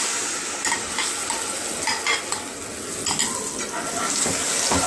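Tamarind pulp hitting hot oil and cumin in an aluminium kadhai: a loud sizzle at first that settles into a steadier, quieter sizzle. A metal spatula clicks and scrapes against the pan several times as it is stirred.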